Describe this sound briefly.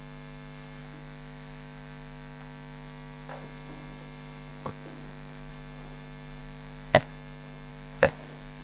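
Steady low hum, with a few short sharp taps.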